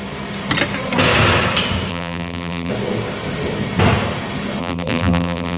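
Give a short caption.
Irregular knocks and thumps of things being handled and set down on a hard tabletop.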